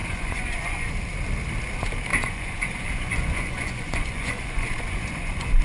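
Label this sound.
boat wash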